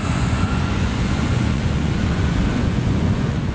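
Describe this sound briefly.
Boeing 757-200's twin jet engines with a high hiss and whine at low power.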